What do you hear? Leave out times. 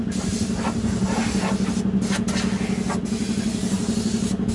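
Air spray gun hissing in repeated spurts as its trigger is pulled and released while painting a tractor.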